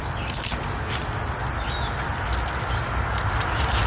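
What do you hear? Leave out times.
Outdoor ambience: a steady hiss over a low rumble.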